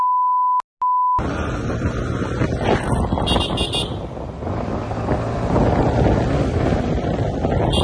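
A steady, pure beep tone laid over the sound, like a censor bleep, breaks off for a moment a little over half a second in and returns briefly before cutting off sharply. Then street traffic noise follows, with vehicles running and wind on the microphone.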